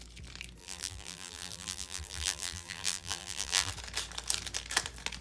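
Foil wrapper of a hockey card pack being torn open and crumpled by hand, an irregular crinkling and crackling throughout.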